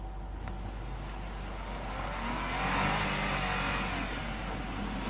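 Land Rover LR4's engine revving under load as the SUV climbs a steep, rutted sand slope; the engine note rises to its loudest about two and a half seconds in, then eases back.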